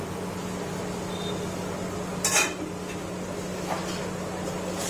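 A single sharp metal clank of a utensil against the iron frying kadai about two and a half seconds in, with a lighter tick a little later. Underneath are samosas deep-frying in the oil and a steady low hum.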